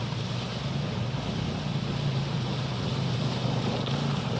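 ATV engine running as the four-wheeler drives through a shallow, fast-flowing rocky stream, with the steady rush and splash of water around its wheels.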